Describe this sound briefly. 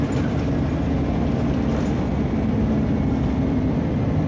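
Scania bus's engine and radiator cooling fan running, heard from inside the cabin.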